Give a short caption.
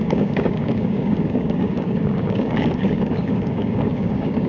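Electric longboard rolling over rough asphalt: a steady rumble of the wheels on the pavement.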